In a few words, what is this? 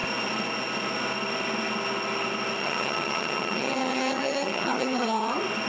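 food processor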